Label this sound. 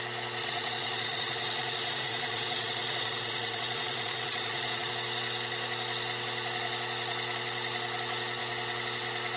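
lathe motor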